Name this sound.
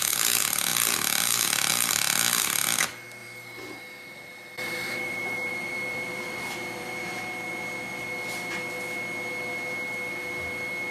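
MIG welder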